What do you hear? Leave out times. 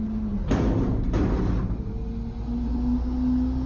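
Front-load garbage truck dumping a container into its hopper.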